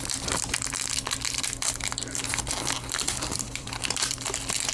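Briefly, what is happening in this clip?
Crinkling of a foil-lined Kit Kat wrapper being handled and torn open by hand: irregular crackles throughout.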